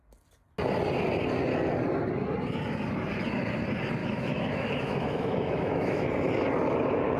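Hand-held gas burner torch burning steadily: an even, loud rushing noise of the flame that starts suddenly about half a second in, after near silence.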